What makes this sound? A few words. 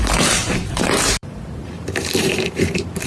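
slime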